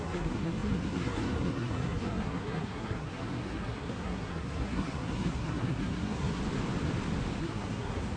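Sea surf washing against rocks, a steady rush that gently swells and eases, with wind buffeting the microphone.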